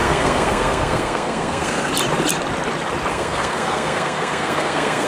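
Steady wash of sea water and wind, with two faint sharp ticks about one and a half seconds in.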